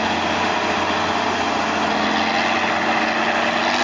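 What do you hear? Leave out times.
Tatra 813 8x8 trial truck's diesel engine working under load, its pitch rising and falling with the throttle.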